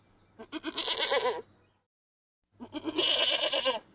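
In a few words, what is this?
goat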